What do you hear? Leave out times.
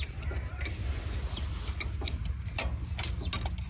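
Irregular metallic clicks and taps of an open-end spanner working a bolt on the gear-lever housing of a Fiat 480 tractor, during work to free a jammed gear, over a low steady hum.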